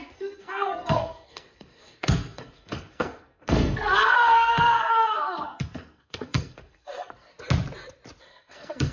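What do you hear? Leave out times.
A basketball bouncing and thudding on a concrete floor in a series of sharp, irregular impacts.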